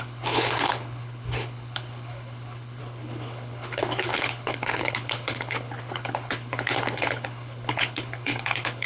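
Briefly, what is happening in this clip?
Clear plastic squishy packaging bag crinkling in the hands.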